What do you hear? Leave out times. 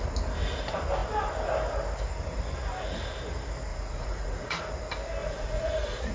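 Stout being poured from a glass bottle into a stemmed glass.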